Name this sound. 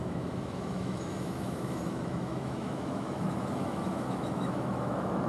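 truck engine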